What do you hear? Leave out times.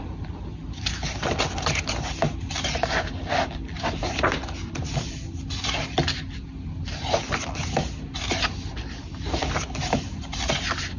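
Pages of a softcover photo book being turned and smoothed by hand: many short paper rustles and flicks, over a faint steady low hum.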